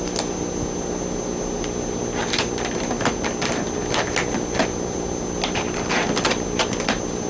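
Irregular crackling clicks from a cat nosing into a plastic bag of cat food, sparse at first and coming more often in the second half.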